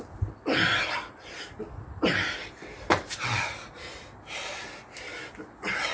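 A man breathing hard from exertion, with loud gasping breaths about every second and a half as he does burpees and jump squats. A few sharp thuds from hands and feet landing on paving slabs.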